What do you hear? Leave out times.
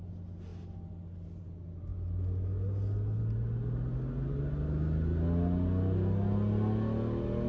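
BMW S55 twin-turbo straight-six doing a full-throttle dyno pull in fifth gear, heard from inside the cabin.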